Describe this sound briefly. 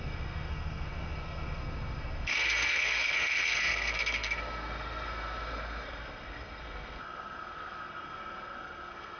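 A work boat's deck winch with wire rope and chain drums, running.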